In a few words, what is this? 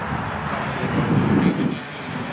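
shouting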